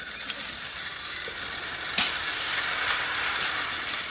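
Outdoor ambience with a steady high-pitched insect drone over a hiss of background noise. A single sharp click comes about two seconds in.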